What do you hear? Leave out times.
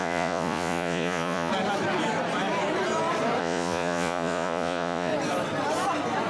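Crowd of many people talking at once: a steady hubbub of overlapping voices with no single speaker standing out.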